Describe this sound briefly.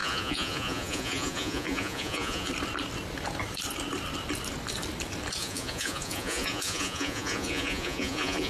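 Close-miked wet chewing and slurping of pan-fried soup dumplings in chili-oil broth: many small sticky smacks and clicks of the mouth.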